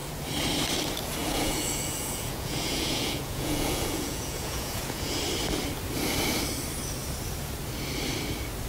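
A person breathing close to the microphone, a soft puff of breath about once a second, with one faint click about five and a half seconds in.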